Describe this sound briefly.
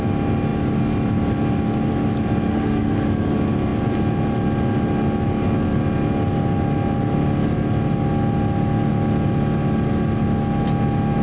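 Cabin noise inside an Airbus A350-900 climbing after takeoff: the steady drone of its Rolls-Royce Trent XWB engines and the airflow, with several steady tones over a deep rumble.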